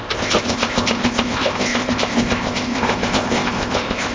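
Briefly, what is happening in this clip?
Narrow-gauge steam locomotive and its train of clay wagons running along the track, with wheels clicking over the rail joints and the wagons rattling.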